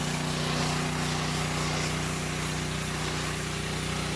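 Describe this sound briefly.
Ferrex petrol pressure washer running steadily, its engine note under the hiss of the high-pressure spray jet on the pavers.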